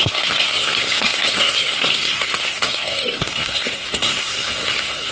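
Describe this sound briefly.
Sliced onions sizzling in hot oil in a metal wok.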